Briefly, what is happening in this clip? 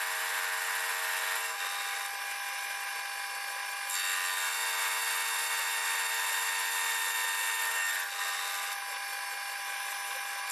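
Milling machine spindle running with a steady whine while a dovetail cutter cuts a dovetail into a metal block.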